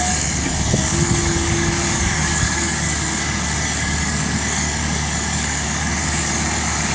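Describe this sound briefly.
Komatsu hydraulic excavator's diesel engine running steadily as it digs and loads soil into a dump truck, with a few sharp knocks.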